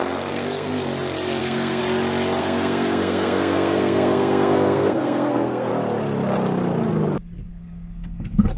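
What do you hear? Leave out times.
Drag-race pickup truck engines running hard, loud and steady, with abrupt breaks between stretches.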